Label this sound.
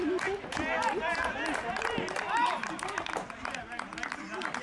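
cheering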